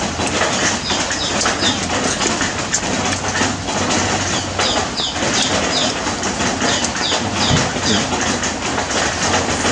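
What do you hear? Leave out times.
Steady, dense background ambience full of many short, high chirps, with scattered light clicks and taps.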